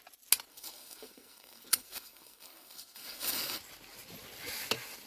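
Sharp plastic clicks and rubbing from the BMW E60's SZL steering column module as its steering angle sensor disc is worked free. There are single clicks about a half and one and a half seconds in, a scraping rub about three and a half seconds in, and another click near the end.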